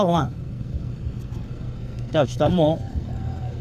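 A vehicle engine idling, a steady low hum, under two short bursts of a woman's speech near the start and in the middle.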